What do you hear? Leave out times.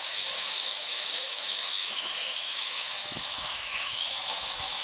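Handheld electric power tool sanding paint off a concrete pool wall: a steady hiss of abrasion under a motor whine whose pitch wavers as the tool is pressed and moved.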